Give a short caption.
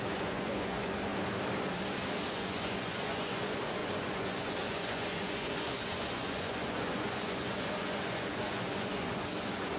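Busellato CNC router running: a loud, steady rushing machine noise with a constant hum, broken by a few brief hisses.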